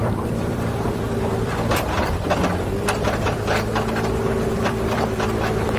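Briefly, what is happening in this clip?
Pickup truck engine running at a steady low pitch while driving slowly up a dirt trail.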